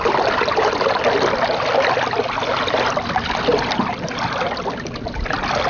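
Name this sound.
water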